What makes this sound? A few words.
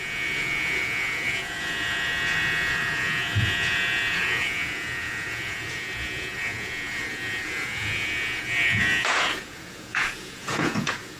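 hair clippers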